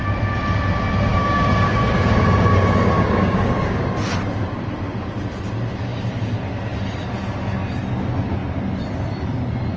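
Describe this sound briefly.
Double-stack intermodal freight train rolling past, its wheels clattering over the rails.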